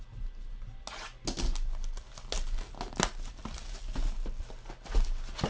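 Clear plastic shrink wrap being torn and crinkled off a cardboard box of trading cards by hand, in a run of sharp crackling rasps that starts about a second in.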